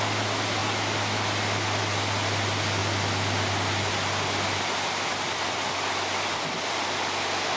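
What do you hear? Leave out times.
Water falling steadily down a partly frozen waterfall: an even, unbroken rushing noise.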